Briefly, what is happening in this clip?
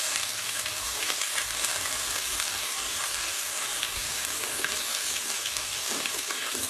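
Freshly added diced onions sizzling in hot oil in a nonstick frying pan: a steady hiss with a constant scatter of small crackles, the first stage of frying the onions golden.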